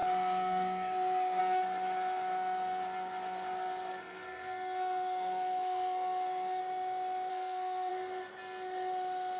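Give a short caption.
Table-mounted router running at full speed while the ends of a finger-jointed wooden box are trimmed on it, a steady whine.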